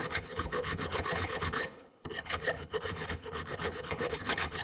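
A hand file rasping across the edge of a thin steel plate in quick, short strokes, taking off the sharp sheared edge. The strokes pause briefly about two seconds in, then resume and stop near the end.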